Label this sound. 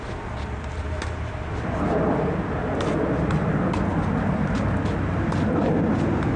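tennis ball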